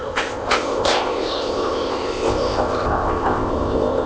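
Electric drives of a conservatory's remote-controlled roof shading films running as the films retract, giving a steady motor hum with a few light clicks in the first second.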